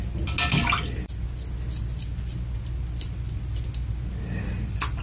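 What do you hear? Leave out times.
Mostly near silence, with a few faint scrapes and small water sounds as a cartridge razor is drawn over lathered skin and rinsed.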